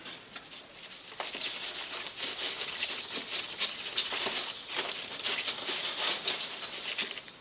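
A coin hip scarf being handled as the elastic tail is tucked into its fabric casing. The fabric rustles with many small irregular clicks from the scarf's metal coins, starting about one and a half seconds in and dying away near the end.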